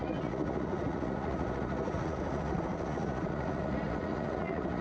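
Helicopter's turbine engine and main rotor running, heard from inside the cabin: a loud, steady din with a constant high whine over it.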